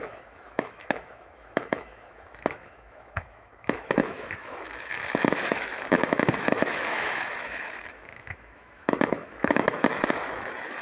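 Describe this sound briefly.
Fireworks display.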